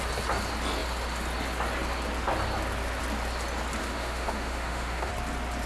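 Pieces of fry bake dough frying in hot oil: a steady sizzle with a few sharp pops.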